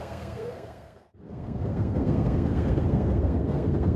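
Low hiss, then a brief dropout to silence about a second in, after which a louder, steady rush of wind noise and low rumble follows, as from a microphone on a vehicle travelling with a pack of road cyclists.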